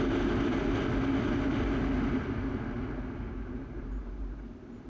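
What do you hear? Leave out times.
Wind rushing over the microphone of a paraglider's action camera in flight, swelling and fading several times.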